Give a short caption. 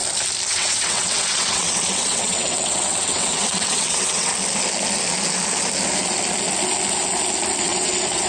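Hose spray jetting water onto a dirt-caked pool filter element and the concrete under it.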